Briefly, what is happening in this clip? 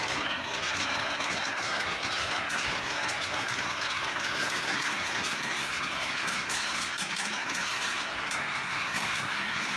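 HO scale model train running along the layout's track.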